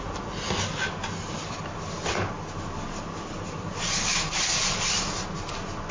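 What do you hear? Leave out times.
Hands pressing and pushing out floured pizza dough on a wooden cutting board: faint rubbing and scraping.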